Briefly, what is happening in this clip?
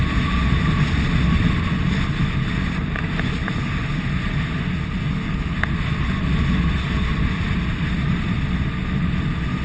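Steady rush of airflow over a camera mounted on the wing of an Icaro RX2 rigid-wing hang glider in flight, with a faint high whistle running through it.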